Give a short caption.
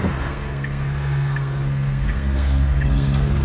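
Car driving slowly, heard from inside the cabin: a steady low rumble of engine and tyres.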